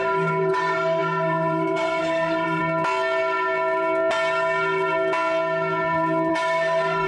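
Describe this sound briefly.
A large bronze church bell swinging full circle in the belfry, heard close up.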